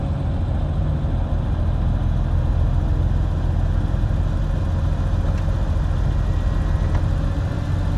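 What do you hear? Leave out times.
A 2001 BMW E46 convertible idling while its power soft top folds down, with a steady whine from the top's hydraulic pump over the engine.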